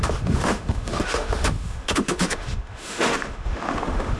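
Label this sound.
footsteps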